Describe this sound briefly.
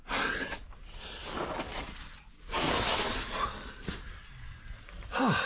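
A climber's hard, irregular breathing and gasps as he works up a sandstone chimney, mixed with scraping against the rock and the clinking of carabiners and cams on his rack.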